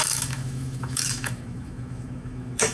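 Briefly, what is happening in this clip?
Sharp metallic clicks and clinks from a click-type torque wrench and socket as the valve body bolts are being torqued.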